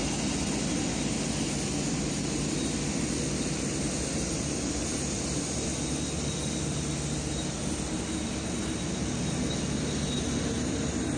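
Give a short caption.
Steady jet turbine noise: a continuous whine with a high held tone over low rumble.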